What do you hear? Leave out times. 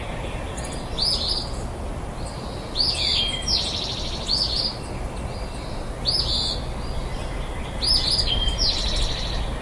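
Songbirds in the dawn chorus.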